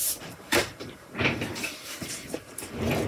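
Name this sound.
paper handling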